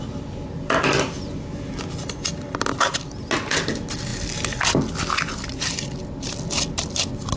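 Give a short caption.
Handfuls of slime being pulled from plastic tubs and pressed onto a heap in a glass bowl: irregular sticky crackles and pops with sharp clicks at uneven intervals.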